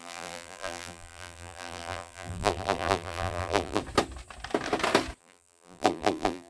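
Cut bamboo tube sections clattering and knocking against one another and the bamboo floor as they are picked up and carried in an armful. About five seconds in, the background noise drops suddenly, then come a few sharp separate knocks.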